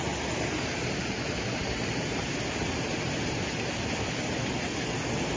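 Steady rush of water from a pool's rock waterfall spilling into the pool.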